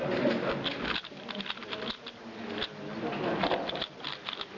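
3x3x3 speed cube being turned quickly by hand, a dense, irregular clatter of plastic clicks from the layer turns, with voices murmuring in the background.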